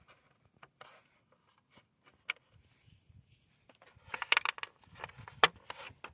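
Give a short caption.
Fingers working small screws and a plastic lid on a Kyosho Blizzard RC snowcat: faint scattered clicks and scrapes.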